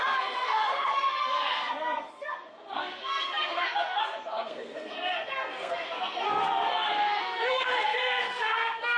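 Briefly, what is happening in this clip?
A crowd of spectators chattering and shouting, with many voices, adults and children, overlapping throughout.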